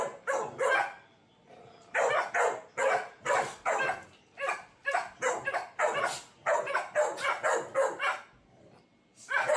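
Dogs barking in quick, sharp barks, about two to three a second. A short bout is followed by a pause of about a second, then a long run of barks, a brief lull near the end, and barking again.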